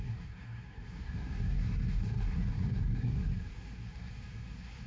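Low rumble of a sportfishing boat's engines and churning wake water in heavy seas, swelling twice and easing off near the end.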